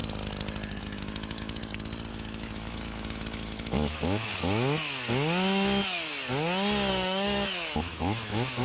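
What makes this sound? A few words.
chainsaw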